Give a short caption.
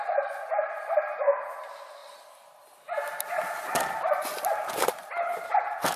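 A pack of hunting dogs barking and baying at a wild boar in long runs of calls that break off and start again several times.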